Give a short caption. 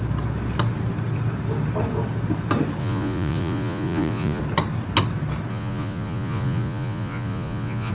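Close-up eating sounds: chopsticks clicking against a ceramic bowl and someone chewing a mouthful of rice noodles, over a steady low hum.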